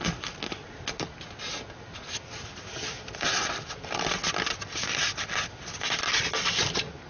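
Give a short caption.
Sheet of origami paper rustling and crinkling in the hands as it is folded and creased, in irregular bursts with short sharp crackles.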